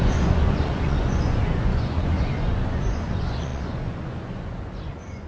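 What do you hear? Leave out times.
Town outdoor ambience: a low, steady rumble of distant traffic with small birds chirping now and then, fading out gradually.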